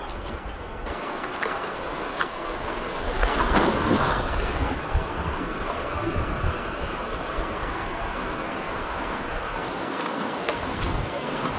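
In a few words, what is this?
river rapids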